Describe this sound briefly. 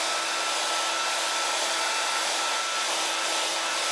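Handheld hairdryer running on its high heat setting: a steady rush of air with a constant whine from the motor and fan.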